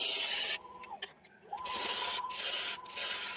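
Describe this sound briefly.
A gouge cuts a spinning sycamore blank on a wood lathe.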